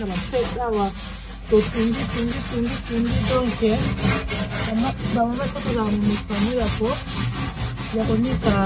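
Metal scouring pad scrubbing an oven's enamelled metal inner wall back and forth, rasping in rhythmic strokes several times a second, with some pitched squeaks.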